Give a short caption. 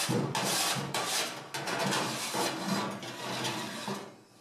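Metal spatula scraping soot off the steel oven plate of an Ecofogão wood-burning stove, in many irregular strokes with short pauses.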